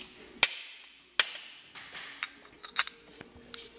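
Metal parts of a gold mechanical vape mod being handled: a few sharp clicks and knocks, two louder ones in the first second and a half, then lighter taps as a battery is loaded into the mod's tube.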